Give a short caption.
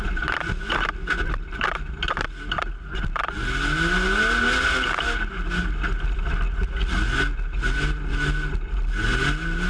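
A rough-truck competition vehicle's engine, heard from inside the stripped cab, revving up and dropping back again and again as it is driven over dirt mounds. Sharp knocks and rattles come from the body and cage, and a steady high whine runs underneath.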